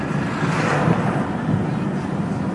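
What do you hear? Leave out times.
Steady low engine and road rumble inside a moving car.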